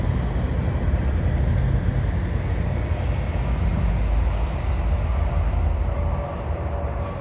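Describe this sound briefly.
Tractor-trailer passing on the highway.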